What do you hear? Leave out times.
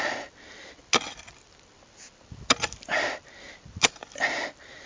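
Pickaxe striking hard, compacted soil.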